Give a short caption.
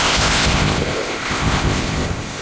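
Strong wind blowing over the microphone.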